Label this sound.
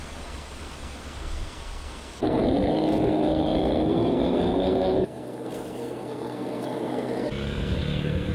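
RC car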